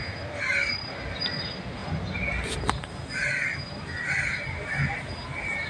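Sliced onions frying faintly in hot oil in a steel kadai as a steel spatula stirs them, with one sharp clink about three seconds in. A crow caws repeatedly in the background, short calls every half second to a second.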